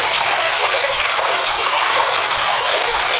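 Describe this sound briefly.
River water rushing steadily through a gold prospecting sluice box, pouring over its riffles and matting.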